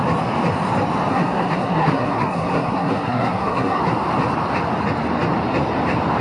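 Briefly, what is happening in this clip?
Glenbrook, a 3-foot narrow-gauge 2-6-0 steam locomotive, running past under steam with its exhaust chuffing in a steady rhythm, steam hissing and the wheels clicking over the rail joints as it pulls a loaded passenger car along the track.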